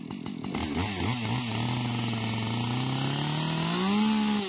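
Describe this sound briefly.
Husqvarna 545 two-stroke chainsaw revved up again and again in short bursts while carving into a pumpkin, dropping back to a steady idle between some of the bursts.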